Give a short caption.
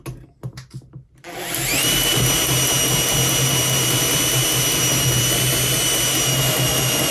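A few clicks and knocks.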